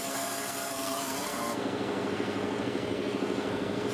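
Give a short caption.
Handheld power tool running and cutting into the cast-iron cooling fins of a Briggs & Stratton engine cylinder, its motor pitch wavering as it loads up in the cut.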